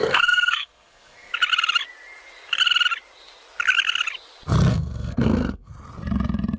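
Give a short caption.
A string of animal calls.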